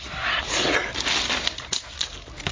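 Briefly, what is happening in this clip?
Crackling and rustling of dry sticks and plant stems being handled.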